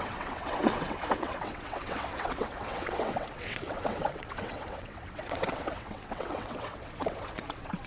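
Lake water sloshing and splashing around a person's legs as she wades through the shallows, in irregular splashes step by step, growing fainter towards the end.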